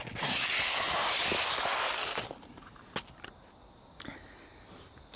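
Camera handling noise: about two seconds of loud rustling and rubbing as the camera is shifted against a fleece blanket, followed by a few light clicks and knocks.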